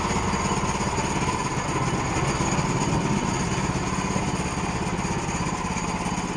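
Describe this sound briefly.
Gasoline engine of a Woodland Mills portable bandsaw mill running steadily with the band blade sawing through a log, sawdust blowing out of the cut.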